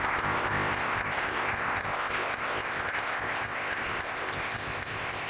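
Audience applauding: many hands clapping together, breaking out all at once and holding steady.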